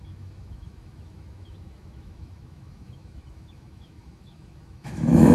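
Federal Signal Thunderbolt 1000T tornado siren starting up about four and a half seconds in: a loud tone that rises steeply in pitch as the siren winds up into its steady alert signal. Before it there is only a low outdoor rumble with faint short chirps.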